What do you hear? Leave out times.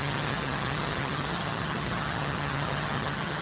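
Steady rumbling, rushing noise of a moving train heard from on board.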